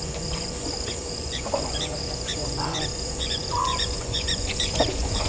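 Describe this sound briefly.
Night chorus of crickets and other insects chirping steadily.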